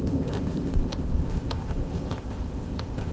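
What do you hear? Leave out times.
Cat grooming itself, licking and nibbling at its belly and leg: an irregular run of small sharp clicks.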